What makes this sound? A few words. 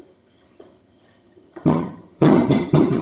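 tableware knock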